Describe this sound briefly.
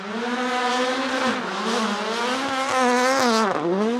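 Rally car engines revving hard.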